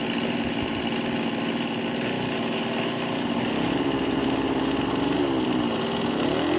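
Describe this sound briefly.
Lure-coursing machine's small chainsaw-type petrol engine running and pulling the lure line, its revs rising and falling again and again as the lure is driven.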